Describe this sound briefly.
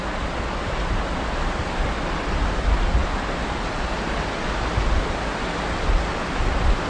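Wind on the microphone of a camera riding a chairlift: a steady hiss with uneven low buffeting rumbles.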